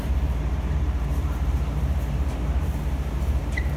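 Running machinery: a steady low drone with an even pulsing hum, and a brief high squeak near the end.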